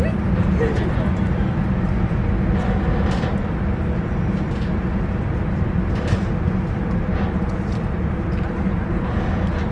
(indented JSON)
{
  "title": "boat dock and passing train, Vienna",
  "date": "2011-08-17 19:20:00",
  "description": "squeaking gate on a boat dock and a passing train behind",
  "latitude": "48.22",
  "longitude": "16.42",
  "altitude": "159",
  "timezone": "Europe/Vienna"
}